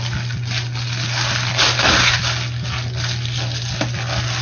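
Plastic bubble mailer crinkling and tearing as it is pulled open by hand, in a run of short rustles with the loudest one about two seconds in.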